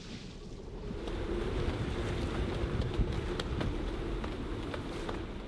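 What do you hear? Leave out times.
Strong wind buffeting the microphone over a choppy sea, with water washing around the boat.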